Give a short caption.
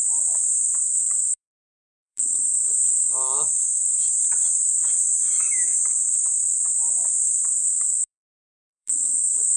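Steady, high-pitched chirring of an insect chorus, the loudest sound throughout, with faint short calls and a small falling chirp underneath.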